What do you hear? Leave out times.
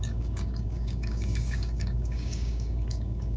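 Two cats eating wet cat food from bowls: steady close-up chewing and smacking with many small ticks of teeth and tongue, a few short bursts of wetter lapping, all over a constant low hum.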